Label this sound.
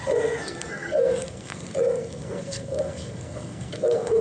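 chicken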